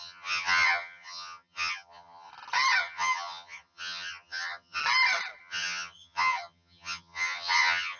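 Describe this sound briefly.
A pair of demoiselle cranes calling: short, pitched calls repeated in quick runs, often overlapping.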